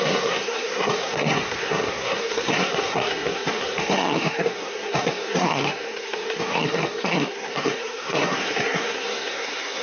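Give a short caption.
Electric hand mixer running steadily, its beaters whipping egg whites into boiled icing in a stainless steel bowl. A steady motor whine, with frequent clicks and scrapes as the beaters strike the metal bowl.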